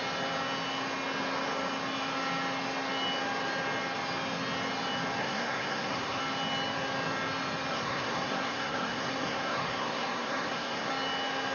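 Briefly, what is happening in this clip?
Handheld electric heat gun running steadily, its fan blowing hot air to shrink window tint film onto a car's side window.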